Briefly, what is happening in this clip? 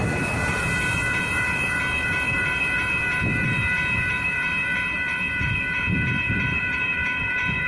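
Amtrak Lincoln Service passenger train led by a Siemens Charger locomotive sounding its multi-note air horn in short blasts.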